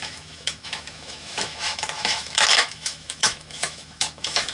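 Printed card paper crackling and rustling as pre-die-cut pieces and the waste strip are pushed and pulled out of a Studio Light 3D die-cut sheet, the little uncut tabs snapping free. Scattered short crackles, loudest about two and a half seconds in.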